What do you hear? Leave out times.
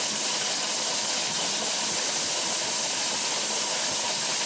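Electric blender motor running flat out, its blades grinding dried turmeric pieces into powder: a loud, steady whirring that holds an even pitch.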